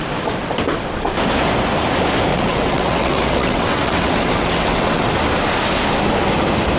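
Strong wind blowing across the microphone over a rough, breaking sea: a steady rushing noise that drops away abruptly near the end.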